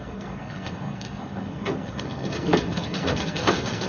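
Sewing machine stitching fabric: a fast, even run of needle-and-feed clicks, about four or five a second, which starts about two seconds in and grows louder.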